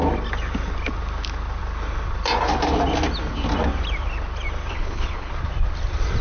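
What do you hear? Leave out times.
Household junk being rummaged through by hand: items shifted and knocked together in several short clattering bursts.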